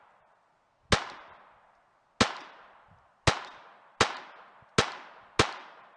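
Glock 44 .22 LR pistol firing eight single shots, each a sharp crack with a short trailing echo. The shots come slowly at first, then speed up to a little under one a second.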